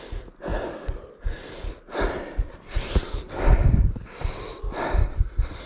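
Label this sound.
breathing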